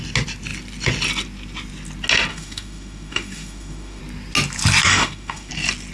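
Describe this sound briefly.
Metal spoon scraping and clinking in an oval aluminium roasting pan while baked potatoes with egg are scooped out onto a porcelain plate, in irregular scrapes and knocks.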